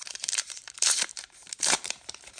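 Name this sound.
card pack wrapper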